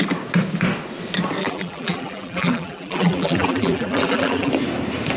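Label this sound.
hoof stand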